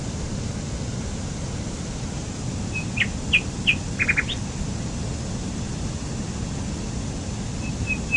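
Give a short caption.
A stream rushing steadily over rocks.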